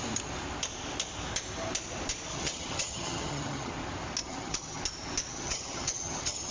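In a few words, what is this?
hammer and chisel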